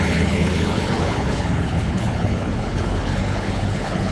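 Steady low engine hum of a motor vehicle over city street noise, a little stronger in the first second or two.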